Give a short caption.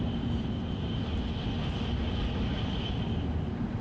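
Steady running noise inside an E5 series Shinkansen car travelling at speed: a continuous rumble and rush with a low hum.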